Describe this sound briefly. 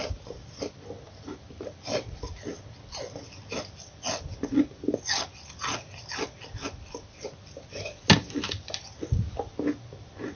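Crunching and crackling of a dry, crystal-crusted foam sponge being squeezed and crumpled by hand.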